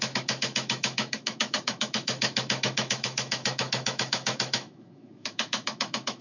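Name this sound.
hammer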